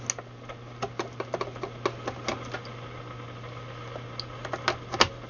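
Irregular clicks and taps of hands handling a small plastic power plug and the mic tester's case while reseating a loose power connection, over a steady low hum.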